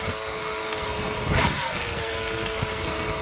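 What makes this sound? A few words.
RC car engine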